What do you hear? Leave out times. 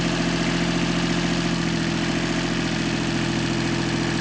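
Iseki 2160 compact tractor's diesel engine running steadily, its note shifting slightly a few times.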